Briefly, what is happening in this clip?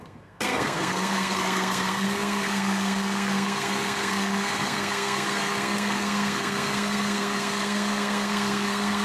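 Electric jug blender running as it blends a banana milkshake.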